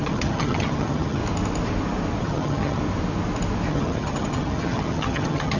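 Computer keyboard keys and mouse buttons clicking in short, irregular clusters of a few clicks each, over a steady low hum.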